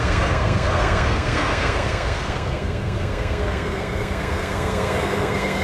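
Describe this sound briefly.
Boeing 737 MAX 8 airliner on its landing rollout, its CFM LEAP-1B turbofan engines running loud as it passes.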